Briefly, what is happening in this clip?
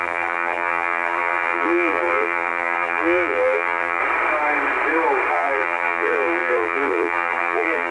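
A voice reading aviation weather over single-sideband shortwave radio, thin and narrow-band, half buried in steady static hiss so the words are hard to make out.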